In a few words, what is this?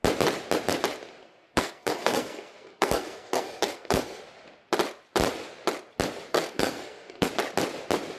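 fireworks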